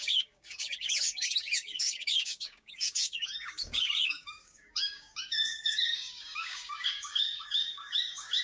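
Cockatiel calls: high chirps and harsh squawking notes for the first few seconds, then from about five seconds in a quick run of repeated whistled notes, a warbling cockatiel whistle.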